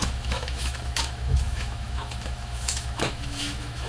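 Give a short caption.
Trading cards handled on a table: scattered light clicks and taps, with a few dull thumps.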